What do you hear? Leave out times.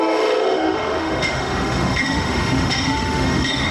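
Freight cars of a passing train rumbling on the rails.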